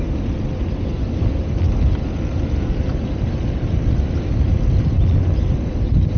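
Wind buffeting the microphone of a handlebar-mounted camera on a moving bicycle: an irregular low rumble, with a faint steady hum underneath.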